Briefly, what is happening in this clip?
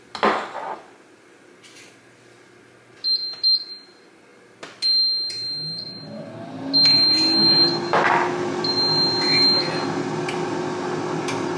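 Countertop air fryer beeping as it is set.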